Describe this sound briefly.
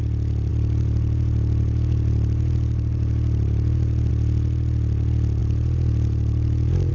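Yamaha FX Nytro snowmobile's three-cylinder four-stroke engine idling steadily through a Super Q exhaust.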